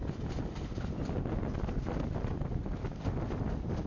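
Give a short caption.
Wind buffeting the microphone held out of a moving Mk1 carriage window, over the wheels knocking and clattering rapidly on the rails at speed.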